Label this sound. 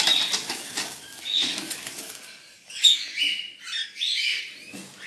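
cockatiel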